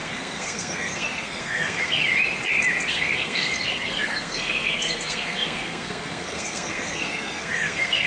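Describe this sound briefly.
Birds chirping and calling continuously over a faint, even background hiss.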